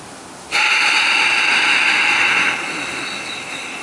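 A long, deliberate breath drawn or blown hard through the mouth, demonstrating a breathing technique. It starts suddenly about a second in, holds strong for about two seconds, then fades away.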